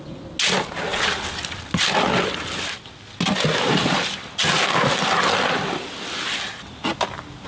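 Wet concrete being mixed by hand in a plastic wheelbarrow: four scraping strokes of a tool blade dragging through the mix, each starting with a knock. Two short knocks follow near the end.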